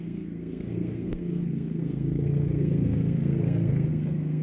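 A motor vehicle's engine running close by, swelling to its loudest about two and a half seconds in and easing off toward the end. A single sharp snip of toenail clippers comes about a second in.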